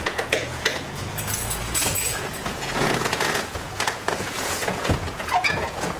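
Irregular clicks, knocks and rattles from a manual wheelchair and an open car door as a wheelchair user gets himself from the chair into the car, with a brief jangle about a second in.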